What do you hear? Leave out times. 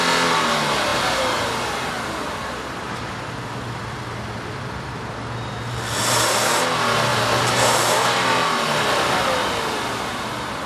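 2014 Hyundai Genesis engine idling and revved in two bursts, each of a few quick throttle blips where the pitch climbs and falls back to idle.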